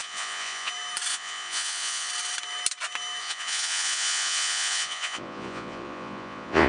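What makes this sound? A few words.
angle grinder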